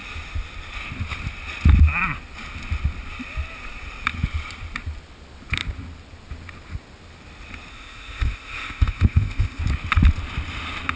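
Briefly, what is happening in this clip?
Wind rushing over the microphone on a speedwing flight.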